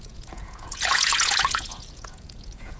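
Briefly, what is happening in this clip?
Water dripping in scattered sharp ticks.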